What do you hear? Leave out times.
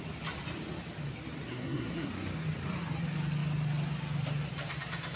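Street traffic: motorcycle and motorcycle-tricycle engines running and passing close, over a steady low engine hum.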